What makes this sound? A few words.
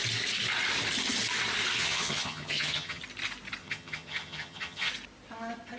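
dishwashing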